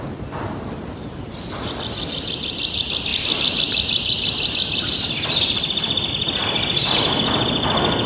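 A bird's high, rapidly pulsing trill in the background. It starts about one and a half seconds in, holds on for several seconds and drifts slightly lower in pitch.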